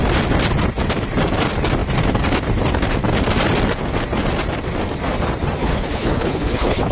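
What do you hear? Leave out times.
Wind rushing over the microphone from a moving passenger train, mixed with the train's steady running noise on the track.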